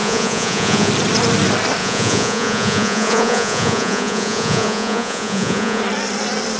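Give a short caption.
Bees buzzing among almond blossom, several at once, their pitch wavering as they fly about.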